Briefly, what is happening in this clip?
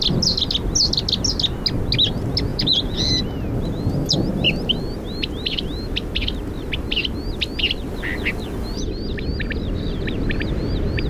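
Birds singing.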